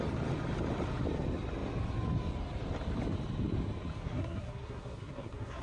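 Wind buffeting the phone's microphone while moving along a street: a steady low rumble that eases a little near the end.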